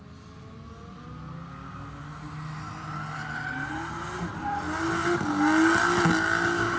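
Drift car sliding sideways through a corner, its engine revving high with the pitch rising and wavering as the throttle is worked, over tyres squealing and scrubbing. It grows steadily louder as it approaches and is loudest about five and a half seconds in as it passes close.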